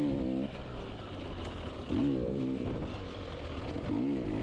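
250cc motocross dirt bike engine revving hard and backing off in repeated surges, its pitch climbing and dropping about three times.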